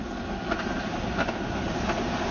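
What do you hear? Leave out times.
A steam-hauled passenger train, double-headed by a BR Standard 4 2-6-0 and a Black 5 4-6-0, running past at speed. The coaches' wheels clatter over the rail joints.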